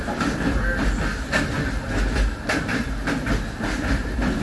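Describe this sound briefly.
A caboose rolling along the track, heard from inside its cupola: a steady rumble of the moving car, with the wheels clicking over rail joints now and then.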